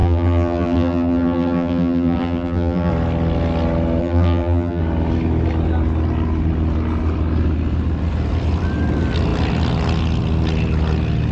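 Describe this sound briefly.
Aircraft engine running, a steady loud drone made of several pitched tones.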